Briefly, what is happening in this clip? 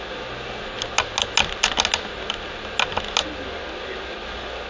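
Sharp clicks in quick clusters.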